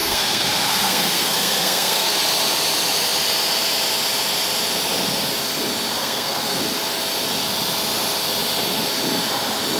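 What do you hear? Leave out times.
Pressure washer spraying water over a truck's engine bay.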